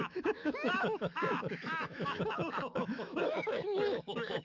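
A small crowd laughing and chuckling together, several voices at once, mixed with bits of talk.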